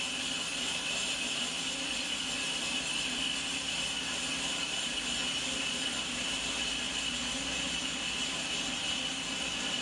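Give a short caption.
Portable on-site boring machine running steadily inside a large press bore, machining its bronze bushing: a continuous mechanical whine with a steady high tone over a low hum.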